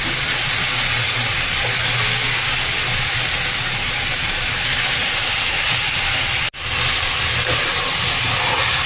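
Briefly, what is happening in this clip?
Raw chicken pieces and spiced onions sizzling in a hot oiled pan while being stirred.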